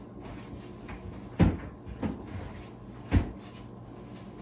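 Two dull knocks of a kitchen cupboard door being shut, under two seconds apart, with a lighter knock between them.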